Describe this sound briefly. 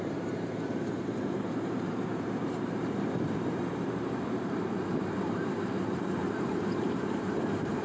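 Steady rush of wind and road noise from a car driving with its window down, heard from inside the cabin.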